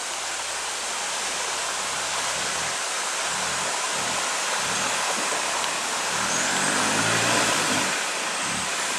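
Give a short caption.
Land Rover Discovery engine running at low revs as the truck wades through a shallow rocky river, over a steady rush of splashing water.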